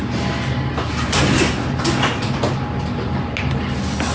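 A few light clicks and taps of handling, with one sharper click about three and a half seconds in, over quiet room background.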